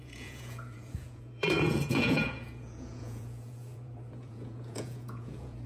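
Two ringing clanks of a white enameled pot and its lid, about half a second apart, as the pot is set on the glass cooktop and covered, then a faint click as a stove knob is turned. A steady low hum runs underneath.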